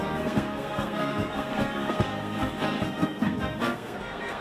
Maceira, Leiria, Portugal. (A.Mainenti)20.06.2009. Square: street orchestra on the stage and peaple
Portela do Vale da Grunha, Portugal